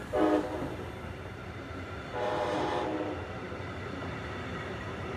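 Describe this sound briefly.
Brightline passenger trains sounding their chord horns in a series of loud blasts.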